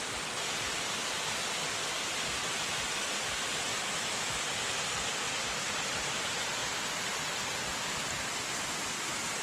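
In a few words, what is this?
stream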